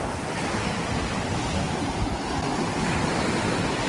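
Sea surf washing onto a beach, a steady rushing wash, with wind rumbling on the microphone.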